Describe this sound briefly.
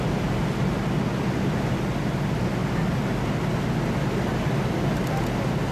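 Fire apparatus engines running steadily to pump water to the aerial master streams, a loud continuous rumble mixed with the broad rush of water streams and the burning fire.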